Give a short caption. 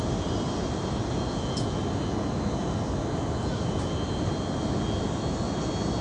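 Steady cabin noise inside an Airbus A330-300 airliner on final approach: rushing air and engine noise, with a thin high whine that wavers slightly in pitch.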